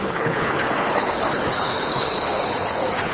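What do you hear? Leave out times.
Table tennis ball clicking off the bats and bouncing on the table in a series of sharp taps, over a steady murmur of voices in a large hall.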